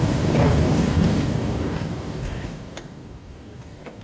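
Audience applauding, dying away over the last second or two.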